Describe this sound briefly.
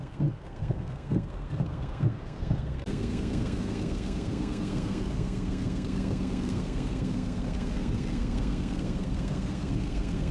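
Heavy rain and road noise heard from inside a moving vehicle.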